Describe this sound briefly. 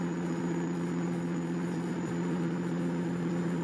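Steady drone of running machinery in a submarine's auxiliary machinery room: several fixed hum tones under a thin high whine, with no pauses.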